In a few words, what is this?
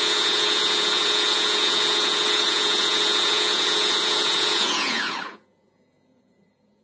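food chopper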